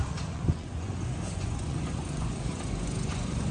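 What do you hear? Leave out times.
Metal tongs clicking against grilled mussel shells as they are picked off a charcoal grill onto a plate, over a steady low motor hum.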